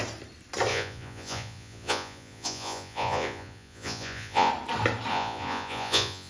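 A metal ladle scraping and clinking against an aluminium kadai as a thick brinjal curry is stirred, in repeated strokes about three every two seconds.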